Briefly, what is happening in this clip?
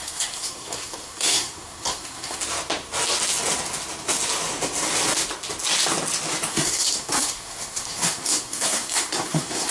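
A cardboard statue box being opened and handled: scattered clicks, taps and rustles of cardboard.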